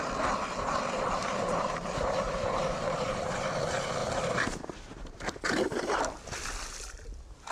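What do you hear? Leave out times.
Hand-cranked ice auger drilling through river ice.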